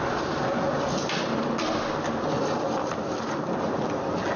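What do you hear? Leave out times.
Skateboard wheels rolling over rough concrete, with several sharp clacks and knocks of the board during tricks.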